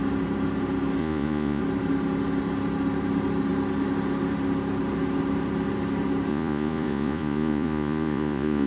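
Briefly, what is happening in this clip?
Tree-trimming crew's wood chipper with its engine running steadily.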